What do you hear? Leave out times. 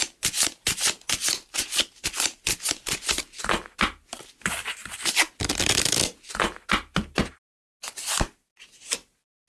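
Playing cards being handled: rapid crisp card clicks and snaps.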